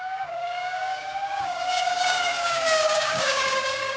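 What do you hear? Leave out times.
Racing car engine accelerating hard through several quick upshifts. The pitch climbs and drops back with each shift.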